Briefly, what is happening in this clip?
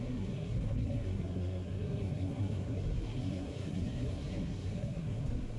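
Hydraulic excavator's diesel engine running steadily, heard from inside its cab, swelling under load several times as the machine swings and dumps buckets of sand into a dump truck.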